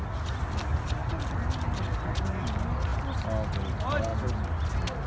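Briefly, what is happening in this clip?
Distant voices of a group exercising outdoors, a few short calls rising and falling in pitch, over a steady low rumble, with scattered light clicks and footfalls on pavement.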